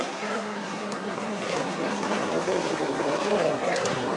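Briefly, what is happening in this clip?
Steady outdoor rushing of wind and choppy lake water at the shore, with a faint motor hum that fades early on.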